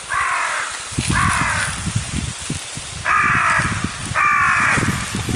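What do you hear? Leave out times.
Crow cawing: seven caws.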